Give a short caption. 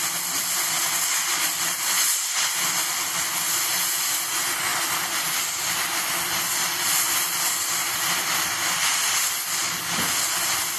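Oxy-fuel cutting torch flame hissing steadily as it preheats a thick steel plate.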